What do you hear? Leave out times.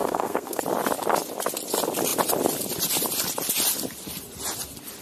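Footsteps crunching through dry fallen leaves and grass.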